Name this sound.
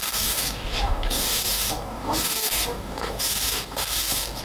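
broom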